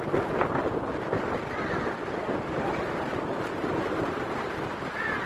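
Strong gusting sea wind buffeting the microphone, a loud continuous rumble that fills the sound.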